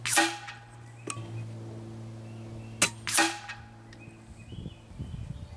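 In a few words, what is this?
air rifle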